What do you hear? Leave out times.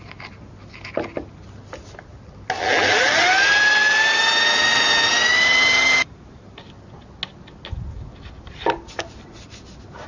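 Cordless drill with a small bit drilling a pilot hole through a timber guide into a concrete fence post.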